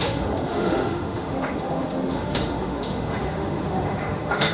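Metal kitchen tongs clicking against a plastic tub while lifting out kimchi: a few sharp clicks a second or two apart.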